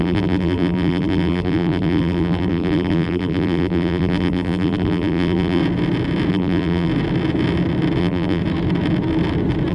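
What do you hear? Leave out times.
Steady cabin noise inside a Boeing 737-800 in flight on its descent: the low drone of its CFM56-7B turbofan engines and the rush of air along the fuselage, with a couple of steady held hum tones underneath.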